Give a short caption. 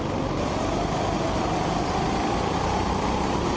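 Go-kart engine running hard, heard from on board, its pitch rising and falling as the throttle opens and closes through the corners.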